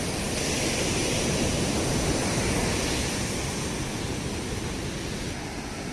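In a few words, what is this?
ocean waves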